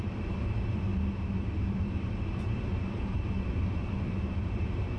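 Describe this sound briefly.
Steady running noise inside the cab of an NS VIRM double-deck electric train under way: a constant low rumble with a steady hum and a thin high whine held over it.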